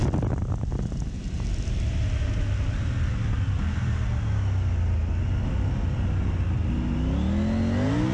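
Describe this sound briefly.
Triumph Tiger 900 Rally Pro's three-cylinder engine running under load.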